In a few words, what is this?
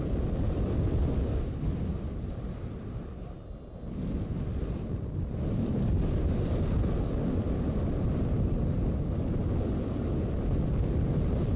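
wind noise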